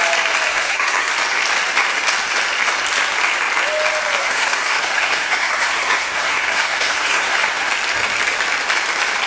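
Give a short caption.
Concert audience applauding steadily through a curtain call, with a few short calls sliding up and down over the clapping.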